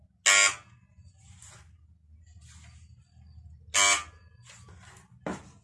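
A corded circular saw's motor switched on in short jolts: two loud buzzes of about a quarter second each, about half a second in and again about four seconds in, with fainter ones between, over a faint steady low hum. The saw is drawing too much current and nearly trips the breaker, a sign of its faulty, sparking armature.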